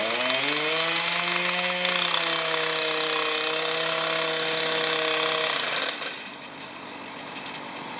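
Small engine-driven power tool on the track speeding up over about a second, running at a steady high speed, then cutting off abruptly about six seconds in.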